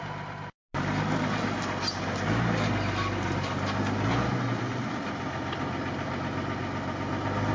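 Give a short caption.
Mercedes-Benz Unimog's diesel engine running as the truck drives over rough off-road ground, growing louder as it approaches.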